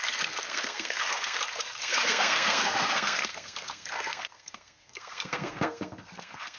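Water splashing and trickling, loudest in two spells, dropping away about four seconds in, followed by a few light knocks near the end.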